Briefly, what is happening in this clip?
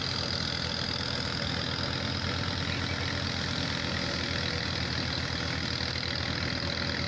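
Tractor-driven threshing machine running steadily in a continuous, even engine drone.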